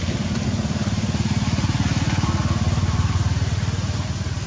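A motor vehicle engine passing: a low, quickly pulsing engine hum that grows louder toward the middle and then fades.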